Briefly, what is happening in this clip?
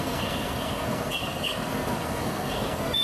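WDM-3A diesel locomotive's engine running with a steady heavy rumble as the train rolls slowly along the platform.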